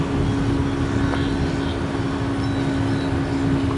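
An engine running steadily, a constant low hum over a low rumble.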